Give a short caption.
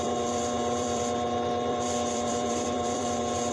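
Vevor mini metal lathe running steadily, its motor and gear train giving a constant hum with a higher whine, as it turns down a tiny nitro engine cylinder sleeve.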